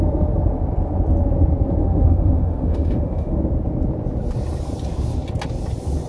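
Car driving slowly, heard from inside: steady low engine and tyre rumble with a faint steady hum. A light hiss joins about halfway through.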